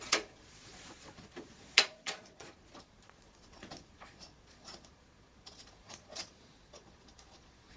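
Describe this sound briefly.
Irregular small clicks and knocks of metal and plastic as a spring-loaded CPU cooler retention clip is worked into its slots on a PC motherboard.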